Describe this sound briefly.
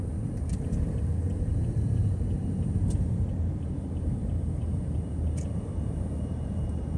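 Car driving at highway speed, heard from inside the cabin: a steady low rumble of road, tyre and engine noise, with a few light clicks now and then.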